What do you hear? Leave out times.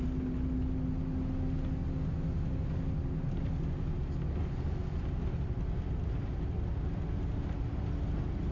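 City bus interior while riding: a steady low drone of the drivetrain and road noise.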